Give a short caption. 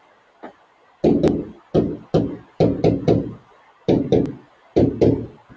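A marker writing on a board: short knocks and taps in quick clusters as each stroke of the handwritten figures hits the surface.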